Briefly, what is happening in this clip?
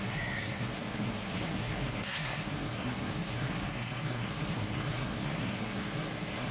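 Steady hum and hiss of commercial kitchen ventilation.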